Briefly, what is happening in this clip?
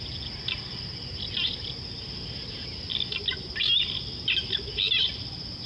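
Wild birds calling in repeated short bunches of high chirps over a steady, high-pitched insect drone.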